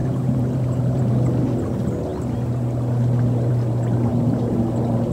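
Low, steady engine hum from a distant motor, dipping briefly about halfway through before carrying on.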